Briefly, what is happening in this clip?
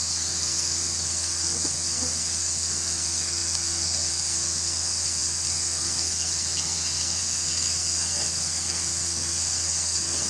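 Steady, high-pitched insect chorus, unbroken throughout, over a faint low hum.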